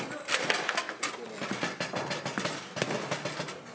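Table football in play on a Bonzini table: sharp knocks and clacks as the ball is struck by the figures and hits the table's sides, with a quick run of hard hits in the first second or so and another near the end.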